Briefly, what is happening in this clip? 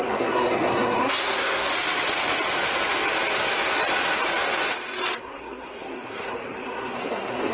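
Vertical bandsaw blade cutting thin sheet steel to notch the corners of a panel: a continuous grinding rasp that breaks off briefly several times as the sheet is repositioned between cuts.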